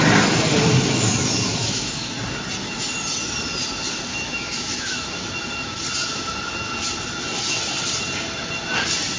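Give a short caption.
Kitchen towel and toilet paper rewinding line running: steady machinery noise with electric motors whining.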